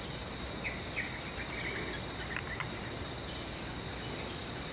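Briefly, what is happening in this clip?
Steady chorus of forest insects.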